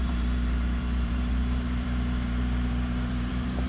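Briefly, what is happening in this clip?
Toyota RAV4 engine revving as it works to pull free of sticky, salty mud on traction mats in mud-and-sand mode. Several short revs rise and fall.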